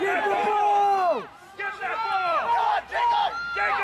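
Several voices shouting over each other during rugby play: a long yell held for over a second that then drops in pitch, followed by more short overlapping shouts.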